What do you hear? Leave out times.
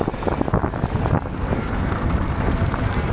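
Wind buffeting the microphone over the rumble of a Commencal Meta SX mountain bike's tyres rolling fast down a dirt trail.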